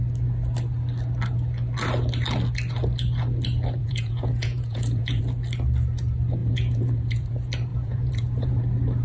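Close-up chewing and biting of a fried chicken wing, with short crisp crunches, a cluster of them loudest about two seconds in, then scattered bites and mouth clicks. A faint steady low hum runs underneath.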